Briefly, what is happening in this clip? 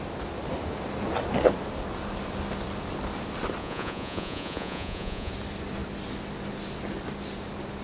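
Footsteps and rustling through leafy forest undergrowth over a steady outdoor background hum.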